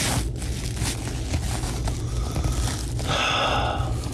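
Cardboard trading cards being slid and flipped through in the hands, a faint papery rustle, with a louder breathy swell of about a second, a little after three seconds in.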